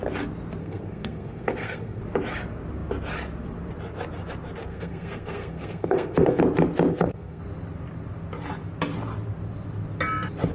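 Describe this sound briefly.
Chef's knife chopping food on a wooden cutting board: sharp knocks of the blade against the board, some spaced out and some in quick runs of fast chopping, as it cuts through raw chicken breast, spring onions and mushrooms.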